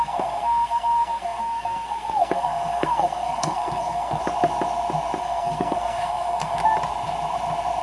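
Receiver audio from a Yaesu FT-891 HF transceiver in CW mode with its narrow filter, as the dial is tuned across the 80-metre band. It gives a narrow band of hiss with scattered clicks. A single tone slides into pitch, holds with brief breaks for about three seconds, then slides away. There is no whine or birdie from the switching power supply: it runs clean.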